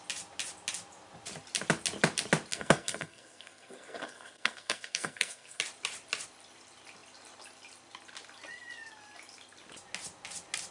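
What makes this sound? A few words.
cat scratching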